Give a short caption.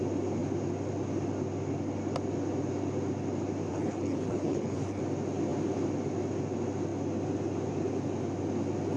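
Turboprop airliner's engines and propellers heard from inside the cabin: a steady drone with a constant low hum under an even rushing noise, unchanging throughout.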